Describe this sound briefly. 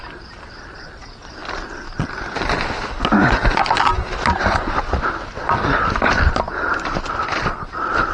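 A person running and pushing through dense forest undergrowth: leaves and branches rustling and snapping, with footfalls and sharp knocks throughout, and short breathy grunts from the runner now and then. A steady insect drone sits underneath.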